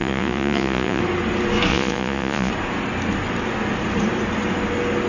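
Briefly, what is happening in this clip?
Steady hum and hiss of a standing JR West Thunderbird limited express electric train, with a few faint held tones and scattered light clicks and taps.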